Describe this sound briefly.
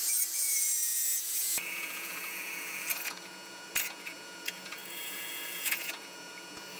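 Metalworking tool sounds. Light clicks and taps come first as sheet metal is handled.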